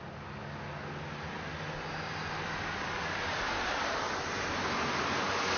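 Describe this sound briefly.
Road traffic.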